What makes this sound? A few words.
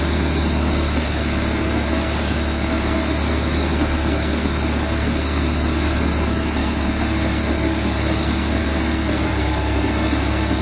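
motorcycle engine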